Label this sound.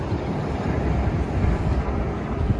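wind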